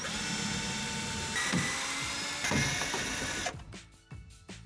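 Cordless drill running in reverse, backing temporary screws out of a shower wall panel's flange: a steady whine that shifts in tone twice and stops after about three and a half seconds.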